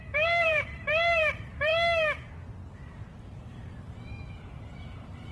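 Indian peafowl (peacock) calling: a run of four loud, wailing calls in quick succession, each rising and then falling in pitch, the first already under way at the start. Fainter calls of the same kind follow a couple of seconds later.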